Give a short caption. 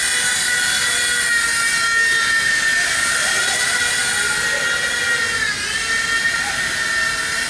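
WL-Toys V911 micro RC helicopter in flight: the high-pitched whine of its small electric motors and rotor, with the pitch wavering gently up and down.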